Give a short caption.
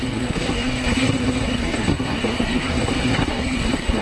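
Hexacopter's electric motors and propellers droning steadily, heard close from the camera on board.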